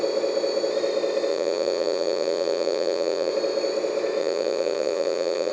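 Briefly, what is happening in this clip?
Hydraulic pump of a Lesu 1/14-scale RC crane truck running with a steady, evenly pulsing mechanical hum while it drives the telescopic crane boom out.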